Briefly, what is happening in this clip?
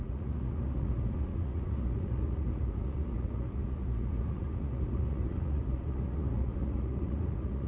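A car running at highway speed, heard from inside the cabin: steady tyre and road noise with a low rumble.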